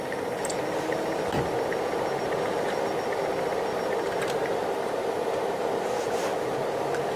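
A steady faint hum, with one sharp click a little under one and a half seconds in.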